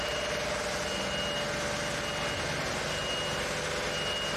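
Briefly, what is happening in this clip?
Sheet-piling rig running steadily, its vibratory hammer working a steel sheet pile, with a steady machine drone.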